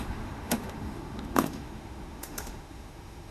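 A handful of light, irregular clicks and taps as a small aluminium tie rod is handled and fitted against an RC truck's plastic suspension parts; the loudest click comes a bit under one and a half seconds in.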